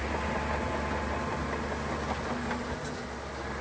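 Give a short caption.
Bulldozer's diesel engine running steadily under load, with a metallic clatter over the drone.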